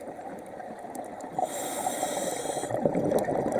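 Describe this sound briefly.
Scuba regulator breathing underwater.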